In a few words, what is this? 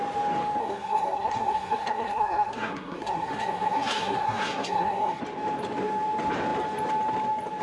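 train whistle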